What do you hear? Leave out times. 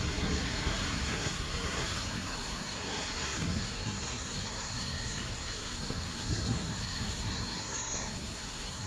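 DJI Mavic Pro quadcopter's propellers whining in flight, the pitch of the tones shifting up and down as it manoeuvres and comes down low over the grass.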